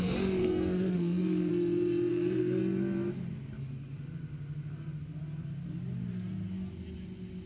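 Autocross car engines: one engine held at high, steady revs, which drops to a lower, quieter run about three seconds in.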